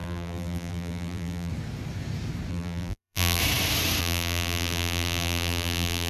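Steady low background rumble. After an abrupt cut about three seconds in, louder steady engine and road noise from inside a moving vehicle takes over, with a hiss of wind over it.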